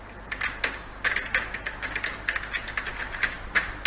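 Computer keyboard typing: a run of quick, irregular keystrokes that starts about half a second in.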